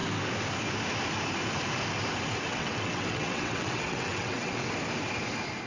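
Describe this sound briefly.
Tohoku Shinkansen E5+E6 coupled train passing through the station at high speed.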